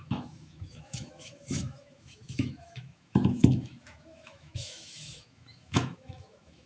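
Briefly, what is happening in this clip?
Wooden rolling pin knocking and rolling on a hard countertop as a ball of dough is rolled out flat: a series of irregular knocks and taps.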